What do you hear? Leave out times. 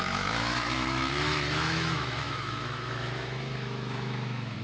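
Quad bike (ATV) engines revving on an uphill climb.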